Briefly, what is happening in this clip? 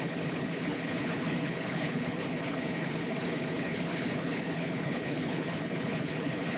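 Helicopter in flight, heard from inside the cabin: a loud, steady drone of rotor and engine with a thin, constant high whine over it.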